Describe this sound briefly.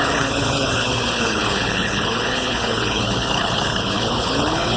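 Pneumatic Hookit orbital sander with its orbital action locked, spinning its pad against a car's painted body panel.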